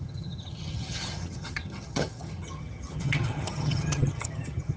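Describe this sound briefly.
Wooden rolling pin working dough on a wooden board.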